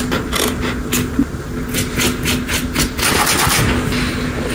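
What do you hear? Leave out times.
Scissors snipping through the foam padding on a steering wheel rim.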